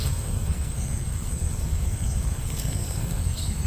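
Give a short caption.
Outdoor ambience: a steady high-pitched insect drone over a low rumble.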